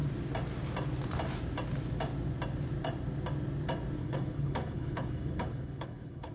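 Edward East table clock of about 1661 ticking steadily, its short bob pendulum driving a verge escapement at a little over two ticks a second. The ticks fade out near the end.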